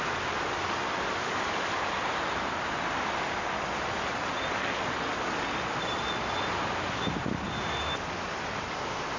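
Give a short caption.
Steady city road traffic noise, many cars and buses running on a busy street.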